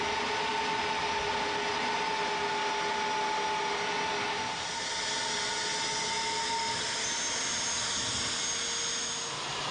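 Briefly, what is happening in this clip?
DeWalt magnetic drill press running with a 1/2-inch bit, drilling a series of holes through steel tubing.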